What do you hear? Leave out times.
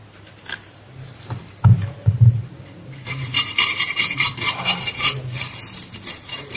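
A brush scrubbing the bare charging-port pads of a phone's circuit board to clean them.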